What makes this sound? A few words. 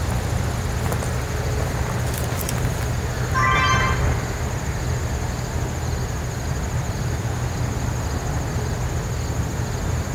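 ambient hum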